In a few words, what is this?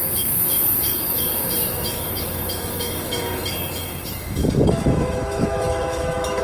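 train horn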